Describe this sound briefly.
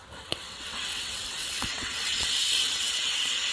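Plastic Otter Sport sled sliding down a snow hill, a steady hiss of the sled's hull over the snow that grows louder as it comes closer. Two short knocks come just before the hiss begins.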